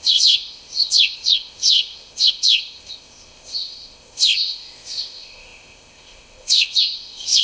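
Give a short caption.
A small bird chirping: quick runs of short, high chirps, repeated over and over with brief pauses between runs.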